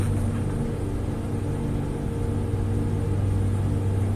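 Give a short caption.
A woman snoring through an open mouth in her sleep: a low, steady rumble.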